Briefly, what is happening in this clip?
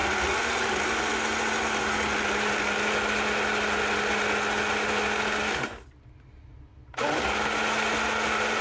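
Cornell personal blender running, its motor blending honeydew, oats, dates and milk into a thick drink.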